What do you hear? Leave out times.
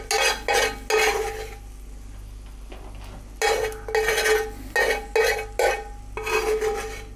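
A metal spoon scraping and clinking against a cast-iron skillet as fried onions are spooned out.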